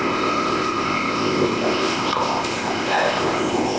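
Steady whirring of a fan or blower with a thin high whine running through it, and a single small click a little over two seconds in.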